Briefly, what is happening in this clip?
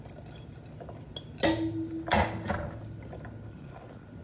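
Slices of carrot dropped and pressed onto raw ground-beef meatloaf in a ceramic baking dish, with faint soft taps.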